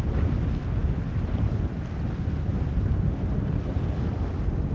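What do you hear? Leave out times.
Powerboats running fast through choppy inlet water one after another: outboard engine drone with the hulls pounding and spraying through waves, over wind on the microphone.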